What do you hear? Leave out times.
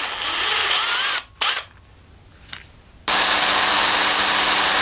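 Sharp clicks and taps of small metal and plastic parts being handled and fitted.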